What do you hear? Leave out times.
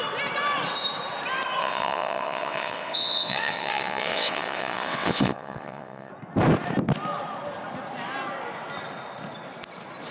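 Basketball game sound in a large gym: the ball bouncing on the hardwood, with spectators' and players' voices overlapping.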